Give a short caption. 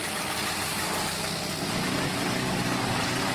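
Engines of several small demolition derby cars running and revving together, a loud steady mix whose pitches rise and fall.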